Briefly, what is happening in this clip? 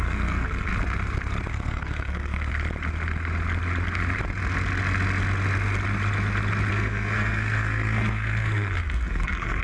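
Four-stroke single-cylinder 420 cc racing kart engine running hard, heard onboard with rushing wind.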